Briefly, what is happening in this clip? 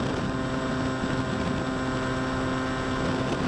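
Ranger FPV model airplane's electric motor and propeller heard from the onboard camera.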